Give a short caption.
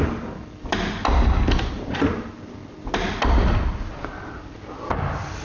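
A paper-based interior door being worked by its lever handle and shut against its frame several times: the latch and handle click sharply, and the leaf knocks into the frame with a few heavier thuds. The door closes again after its hinge was re-fixed and screwed in tighter.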